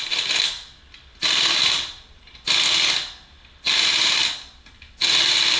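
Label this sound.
impact wrench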